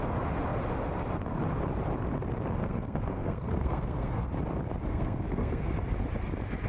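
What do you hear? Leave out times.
Wind buffeting the microphone, mixed with the steady rumble of the truck's engine and tyres, heard from the open cargo bed of a moving truck.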